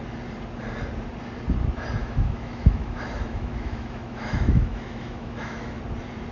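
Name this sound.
breathing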